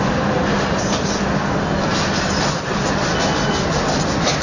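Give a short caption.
Truck assembly-line floor noise.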